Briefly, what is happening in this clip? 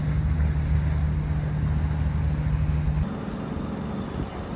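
Boat engine running steadily by the water, with wind noise on the microphone.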